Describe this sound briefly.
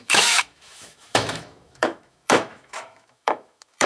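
Nail guns driving nails into wooden fascia and trim.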